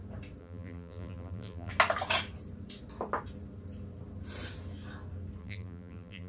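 Metal spoons and chopsticks clinking against a soup pot and bowls at a meal. Scattered light clicks, with a few sharper ringing clinks about two seconds in, over a steady low hum.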